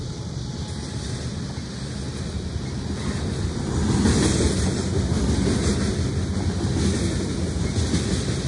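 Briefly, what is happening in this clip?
Freight train cars, mostly covered hoppers, rolling past close by.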